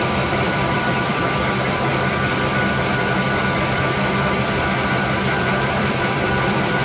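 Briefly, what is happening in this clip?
Automatic kitchen-towel paper rewinding line running at speed: a steady mechanical hum with several held tones.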